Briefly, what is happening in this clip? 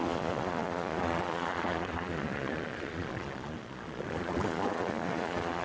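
Small sea waves breaking on a pebble beach and washing over the stones.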